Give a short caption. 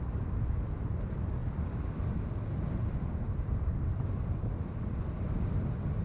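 Wind rushing over the camera microphone during a paraglider flight: a steady low rumble that holds at one level throughout.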